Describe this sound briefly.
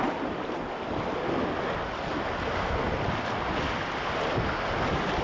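Whitewater rapids of a river in spring high water, rushing and splashing around a kayak as it runs through the waves.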